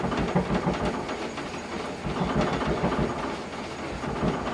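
Kanna plane blade being rubbed back and forth on a wet 12000-grit Naniwa whetstone, a rhythmic scrape of steel on stone with each stroke. This is the fine polishing of the edge on the finishing stone.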